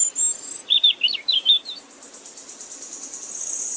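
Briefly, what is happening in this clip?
Outdoor chorus of many small birds chirping and calling in quick, varied notes.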